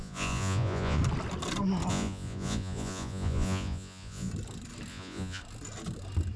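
Saltwater fishing reel being cranked in on a hooked fish, its gears clicking irregularly over steady boat and water noise.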